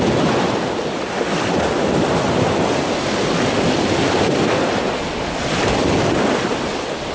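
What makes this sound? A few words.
ocean waves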